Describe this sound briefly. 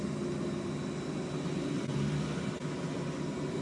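Interior of a BKM 321 trolleybus under way: the electric traction drive hums with thin, steady whining tones over the rumble of the road and body.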